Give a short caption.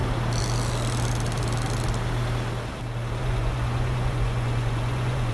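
A steady low hum over a constant rushing noise.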